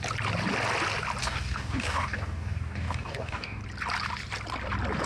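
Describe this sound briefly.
Makeshift paddle churning and splashing water in several uneven strokes, with a steady low rumble underneath.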